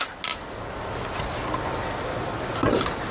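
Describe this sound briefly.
Cherry log rounds being split with a hatchet.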